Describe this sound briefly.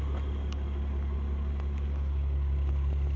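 Fire truck's Cummins diesel engine idling with a steady low hum.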